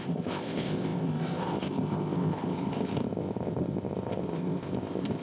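A motorboat running at sea: a steady engine drone mixed with the rush of water and wind, with a faint steady whine on top.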